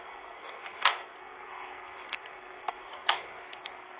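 Irregular sharp clicks and taps over a steady hiss, the two loudest about a second in and a little past three seconds in, with several fainter ticks between.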